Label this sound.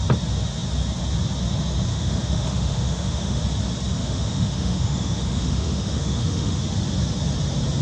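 background noise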